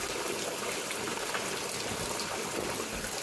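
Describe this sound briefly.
Spring water running steadily from pipe spouts in a stone wall and splashing into a stone trough, over a bottle being filled and hands held in the stream.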